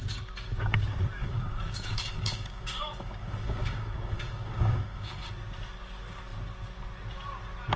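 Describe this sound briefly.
Airsoft guns firing in rapid bursts of sharp clicks.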